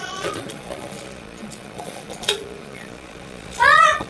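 A young child's high-pitched squeals. One falls away just at the start and a louder rising one comes near the end, with a short click about halfway between.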